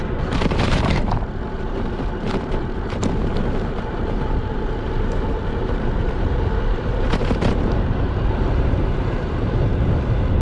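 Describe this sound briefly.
Wind buffeting the microphone and tyre noise from a road bicycle riding on asphalt: a steady low rush.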